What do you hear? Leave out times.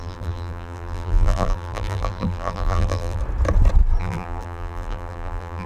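Eurasian siskins at a wooden bird table: quick clusters of taps and pecks.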